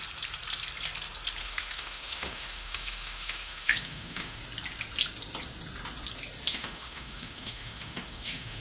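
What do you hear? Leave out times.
Water from a shower-spray watering nozzle falling onto potted succulents, their gravel-topped soil and plastic pots: a steady hiss with many small splashes, which the title likens to the sound of rain.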